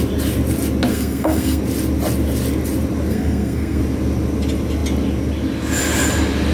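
A wooden spatula stirs and scrapes a paste of bhringraj, curry and neem leaves in coconut oil in a nonstick frying pan, with a sharp knock against the pan about one and a half seconds in. Then the stirring stops and the herb paste bubbles in the hot oil over a steady low hum.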